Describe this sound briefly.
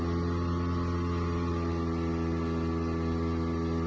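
40-horsepower outboard motor running steadily at speed while towing, a low, even drone that holds its pitch throughout, with the rush of the wake behind it.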